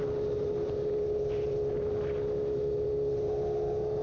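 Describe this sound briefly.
2016 Honda CBR1000RR's inline-four engine, fitted with a Toce aftermarket exhaust, running at a steady cruise, heard from the rider's helmet over a constant rush of wind and road noise.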